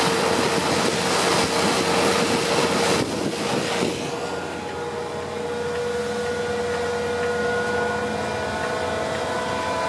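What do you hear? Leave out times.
Wind buffeting the microphone at the open cab window of a hybrid-converted V 100 shunting locomotive, over the locomotive's steady hum.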